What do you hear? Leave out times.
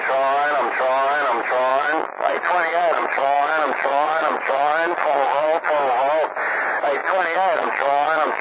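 A voice talking without pause through a CB radio's speaker, a station coming in over the air with the thin, narrow sound of a radio channel.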